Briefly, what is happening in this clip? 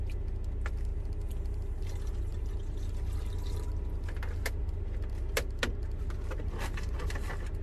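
Semi-truck's diesel engine idling, a steady low rumble heard from inside the cab, with scattered light clicks and clinks.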